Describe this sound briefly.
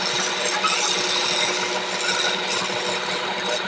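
A hand-held turning chisel cuts a spinning teak blank on a wood lathe, making a steady scraping hiss as shavings come off, over the steady hum of the lathe.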